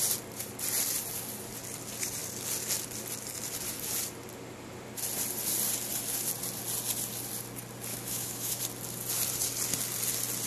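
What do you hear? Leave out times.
Thin plastic shopping bags rustling and crinkling as they are handled, with irregular crackles, over a steady low hum.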